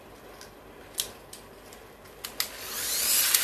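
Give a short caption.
Mechnimals toy battle cars being wound by their pull strings: a few light plastic clicks.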